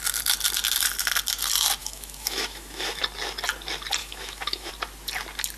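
A Raffaello coconut-almond candy with a crisp wafer shell being chewed: a dense, crackly crunching for about two seconds soon after it goes into the mouth, then slower, softer chewing clicks.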